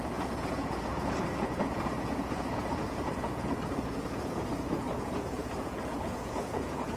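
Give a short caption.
The Ffestiniog Railway's narrow-gauge steam locomotive Welsh Pony, an 1867 George England saddle tank, heard on the move from its tender: a steady, loud clatter of wheels on the rails along with the running engine.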